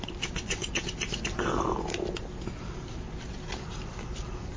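A stack of basketball trading cards being flipped through by hand: a quick run of soft clicks and flicks as the card edges slide off one another, thinning out after about two seconds.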